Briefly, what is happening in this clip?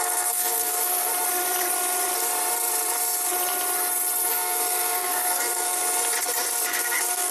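Dremel rotary tool set at speed 5 spinning a grinding stone against the port wall of an aluminium cylinder head: a steady high whine with the gritty hiss of the stone polishing the rough cast surface.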